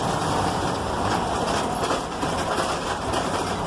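Moving truck heard from inside the cab: steady engine and road rumble with scattered clicks and rattles.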